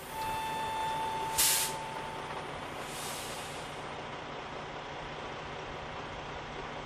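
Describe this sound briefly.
Semi truck's diesel engine rumbling as it finishes backing up.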